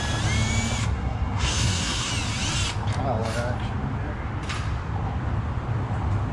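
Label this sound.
cordless drill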